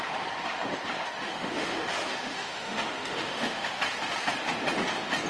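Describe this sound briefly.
Freight train running past, its wagons' wheels clattering steadily over the rail joints.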